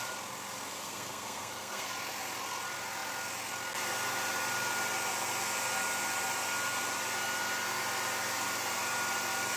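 Handheld hair dryer running on medium speed, blowing through a kitchen colander used as a diffuser against the hair: a steady rush of air with a thin whine, getting a little louder about three and a half seconds in.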